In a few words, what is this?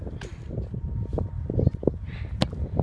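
football kick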